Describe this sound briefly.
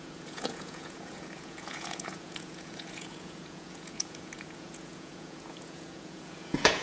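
Hot water poured in a thin stream from a steel pot into a glass jar of eggplant, faint, over a steady low hum.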